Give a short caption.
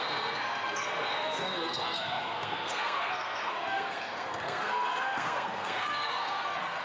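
Indoor volleyball play in a large, echoing hall: the sharp smacks of balls being hit and short high squeaks of shoes on the sport court, over a steady din of many players' and spectators' voices from several courts.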